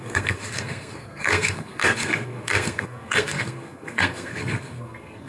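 Chef's knife chopping a leek on a plastic cutting board: a string of sharp knocks as the blade cuts through and strikes the board, spaced roughly half a second to a second apart.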